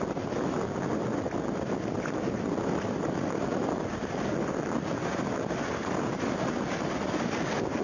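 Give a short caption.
Breaking ocean surf: a steady rushing noise that does not let up.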